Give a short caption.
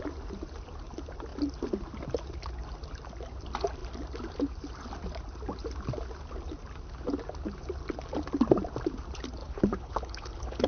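Water trickling, with many small irregular splashes and drips over a low steady hum.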